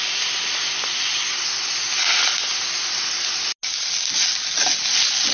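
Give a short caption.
Diced vegetables and shredded chicken sizzling steadily in hot oil in a wok.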